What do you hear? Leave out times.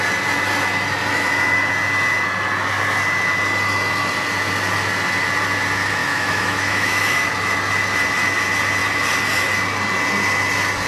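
Hairdryer blowing steadily, a constant rushing of air with a high steady whine.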